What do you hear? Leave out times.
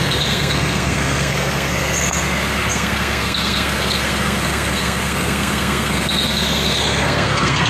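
Tractor-driven spray machine running steadily, its engine and pump giving a low, even drone while the hose feeds a high-pressure spray gun.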